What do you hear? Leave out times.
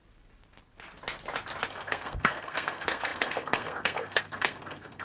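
A small audience clapping.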